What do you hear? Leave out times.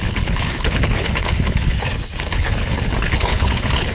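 Mountain bike descending a rough dirt trail at speed: a steady rattle of the bike and tyres over roots and stones, mixed with wind rush.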